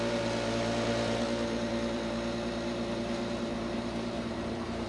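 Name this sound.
air conditioner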